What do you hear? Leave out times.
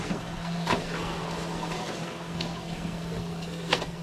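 A canary rockfish being put into a boat's water-filled fish hold: water splashing and sloshing, with a few sharp knocks, over a steady low hum.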